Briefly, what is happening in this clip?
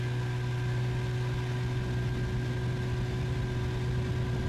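Small boat's outboard motor running under way.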